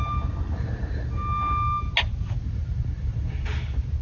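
A single sharp click about two seconds in, just after a faint brief tone, from a tap on the Precision Planting 20/20 monitor's touchscreen, over a low steady hum.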